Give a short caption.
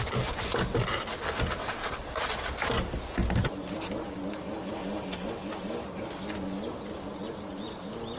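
Hands working adhesive tape onto the foam wing of a radio-control model plane: the tape crackles sharply several times as it is pulled and torn, with scattered clicks and rubbing as it is pressed down.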